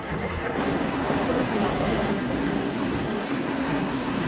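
Fishing boat running at speed: steady engine noise mixed with wind and rushing water from the wake.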